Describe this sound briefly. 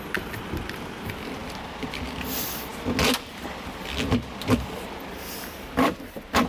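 Corrugated plastic wire loom and wiring being worked through a grommet in a camper's front wall and pulled through from underneath.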